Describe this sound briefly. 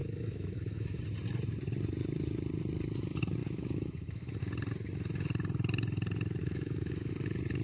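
Small motorcycle engine running steadily on a bike rigged to haul straw bales.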